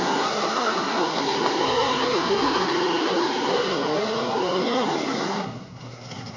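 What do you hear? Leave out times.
Drag-race engine revved at the starting line.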